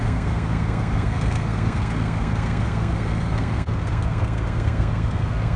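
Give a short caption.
1965 Volkswagen Beetle's air-cooled flat-four engine running at a steady cruising speed, with tyre and wind noise, heard from inside the cabin.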